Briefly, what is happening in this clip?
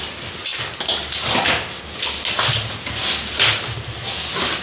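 Hand kneading whole-wheat chapati dough in a stainless steel bowl: irregular presses and slaps of the dough.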